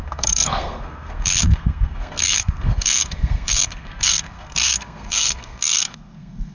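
Socket ratchet clicking in about nine short back-and-forth strokes, roughly every half second, as a spark plug is unscrewed from a BMW N13 engine; the clicking stops about a second and a half before the end.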